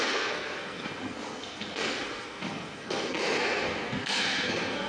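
Squash rally: the ball is struck by rackets and smacks off the court walls, about half a dozen sharp impacts at uneven intervals, each ringing on in the court's echo.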